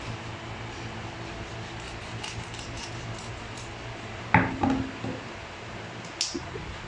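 Kitchen knife scraping and tapping against a plastic cutting board while a trevally is cleaned, with faint scattered ticks, then a sharp knock about halfway through and a few lighter knocks as the knife is laid down on the board. A single sharp click follows.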